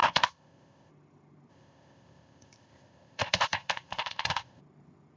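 Typing on a laptop keyboard: a short burst of keystrokes at the start and a quicker run of about eight keystrokes about three seconds in.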